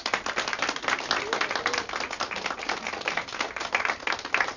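Audience applause: many hands clapping, breaking out suddenly, with some voices among the claps.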